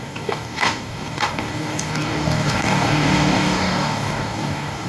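A few sharp clicks as the power plug is pushed into a power strip, then a Panasonic refrigerator compressor starting and running with a steady low hum and a hiss. It is starting again now that its cracked PTC starter relay has been replaced with a new original part.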